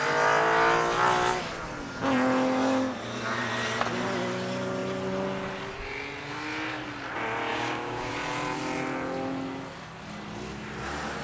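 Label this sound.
car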